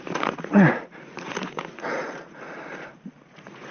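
Rotten, punky wood of a fallen log cracking, splintering and crumbling as it is torn apart by hand, with a short effort grunt about a second in.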